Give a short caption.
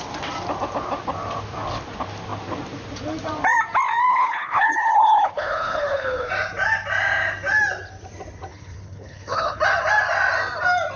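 Gà tre bantam roosters crowing.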